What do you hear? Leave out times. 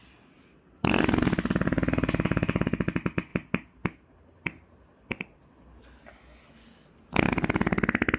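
A child blowing raspberries with his mouth pressed against bare skin.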